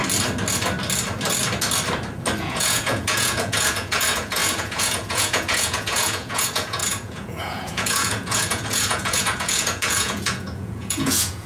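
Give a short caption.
Hand ratchet wrench clicking in long runs of quick strokes with a few short pauses, as bolts are worked on an engine block.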